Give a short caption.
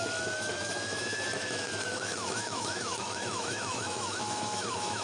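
A siren-like tone gliding slowly up and down.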